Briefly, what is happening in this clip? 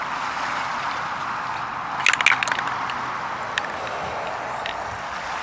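Aerosol spray paint can hissing in repeated bursts while spraying black paint.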